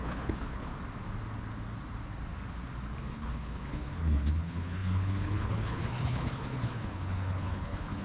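Road traffic: car engines running and passing, a low hum that shifts in pitch, with a louder vehicle going by about four seconds in.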